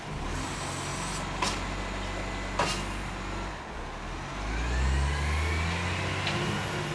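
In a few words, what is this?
garbage truck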